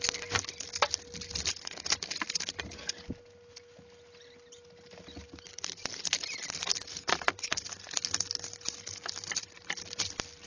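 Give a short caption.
Cardboard box and packaging being handled while an RC car is unboxed: rustling, crinkling and small knocks.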